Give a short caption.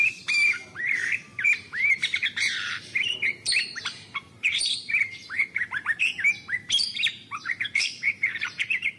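Small pet parrots chattering.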